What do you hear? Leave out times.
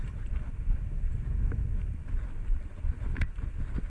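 Wind rushing over the microphone while cycling on the road. A steady low rumble runs throughout, with scattered clicks and knocks.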